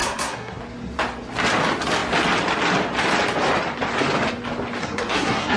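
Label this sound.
dog crate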